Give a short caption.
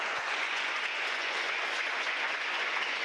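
Audience applauding steadily.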